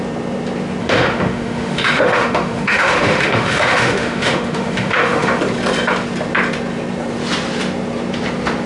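Berries being tipped and shaken from a glass bowl into a blender jar: a sharp knock of glass on the jar about a second in, then a run of irregular clattering and rattling as the fruit drops in, dying away after six or seven seconds.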